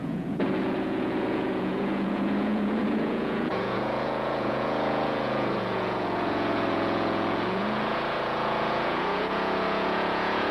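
Van engine revving hard during a burnout, the rear tyre spinning in a cloud of smoke; the engine note sags a little past the middle and then climbs again.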